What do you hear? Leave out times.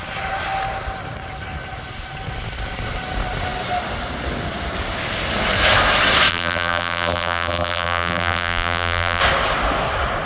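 Jet engines of a Boeing 787 Dreamliner at take-off thrust on its roll down the runway: a steady rumble with a thin whine.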